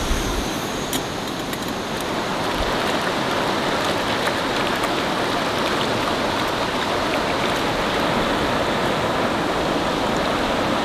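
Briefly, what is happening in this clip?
A rocky river rushing over stones with a steady, even sound.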